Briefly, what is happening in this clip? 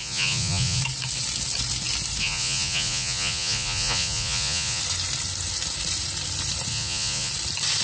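Dry-aged tomahawk ribeye searing in beef tallow on a hot cast iron plate.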